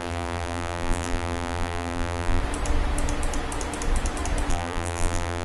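A run of quick, light clicks at a computer: two about a second in, then a denser string of about ten from roughly three to five and a half seconds in, over a faint steady hum.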